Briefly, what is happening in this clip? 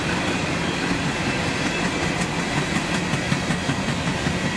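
Freight train's cars passing: covered hoppers, boxcars and tank cars rolling by with a steady, unbroken rumble of steel wheels on the rails.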